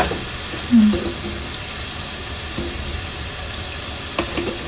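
Meatballs deep-frying in a pot of oil: a steady hiss of bubbling oil, with a couple of light clicks from the stirring utensil.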